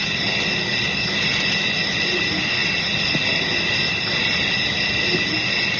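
Steady chorus of insects in the bush, several unbroken high drones at once over a low background hiss.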